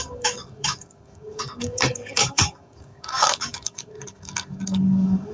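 Irregular sharp clicks and light knocks, about a dozen spread unevenly, from an airgun being handled between shots, with a short low hum near the end.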